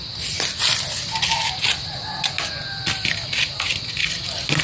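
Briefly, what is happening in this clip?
Goat browsing in brush.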